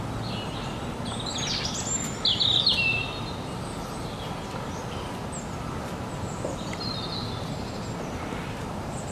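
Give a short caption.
Small birds chirping over a steady outdoor background hiss.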